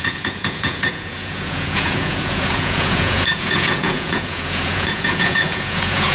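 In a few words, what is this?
hydraulic breaker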